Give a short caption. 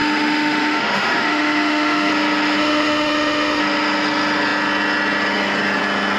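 Hot-wash steam pressure washer running with a loud, steady mechanical drone.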